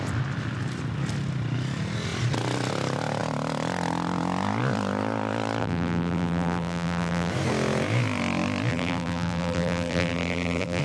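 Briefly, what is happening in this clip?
Engines of several off-road racing vehicles running and revving at once, their pitches rising and falling over one another.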